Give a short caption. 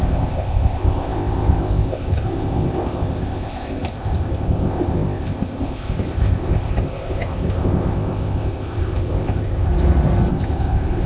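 JR 115 series electric multiple unit running at speed: a steady rumble and drone, with wheels knocking over rail joints now and then.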